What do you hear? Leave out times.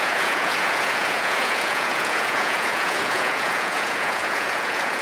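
Audience applauding, a steady, sustained clapping from a large crowd.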